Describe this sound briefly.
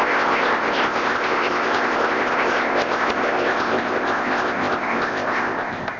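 Audience applauding.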